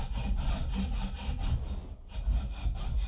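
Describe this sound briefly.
Hacksaw cutting through an aluminium rod clamped in a vise, in quick, even back-and-forth strokes.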